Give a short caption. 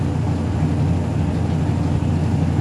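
Mademsa 9.5 kg top-loading washing machine in its spin cycle: a steady low hum of the motor and the spinning drum.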